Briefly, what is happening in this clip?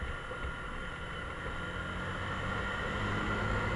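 Mondial Drift 125 motorcycle on the move, with steady wind and road noise.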